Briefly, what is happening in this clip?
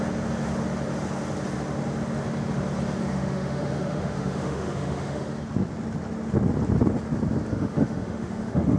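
Wind buffeting the microphone over the steady low drone of a car ferry's engines.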